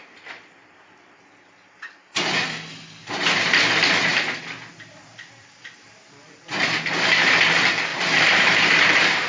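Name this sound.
chain link machine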